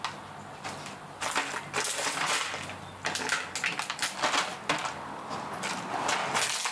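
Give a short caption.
German shepherd mouthing and chewing a plastic bottle filled with dry treats: irregular crinkling and crunching of the plastic, with sharp clicks as the bottle knocks about on the wooden deck boards.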